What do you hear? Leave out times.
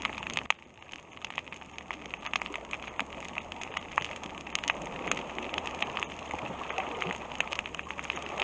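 Dense underwater crackle of countless sharp clicks.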